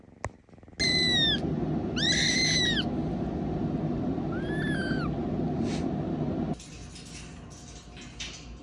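Kitten mewing: three short, high-pitched cries, each rising and falling in pitch, over a steady low rumble that cuts off abruptly near the end.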